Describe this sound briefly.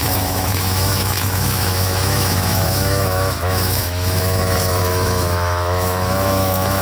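A TB43 backpack brush cutter's two-stroke engine running at high speed while its line head cuts grass. The engine note wavers up and down with brief dips as the load changes.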